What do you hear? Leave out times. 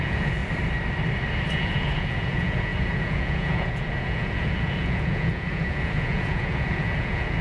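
Cabin noise inside a Joetsu Shinkansen Max Toki bullet train running at speed: a steady low rumble with a thin high whine over it, and a few faint clicks.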